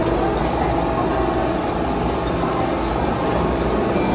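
Steady restaurant background noise: an even, constant rumble and hiss with no distinct event standing out.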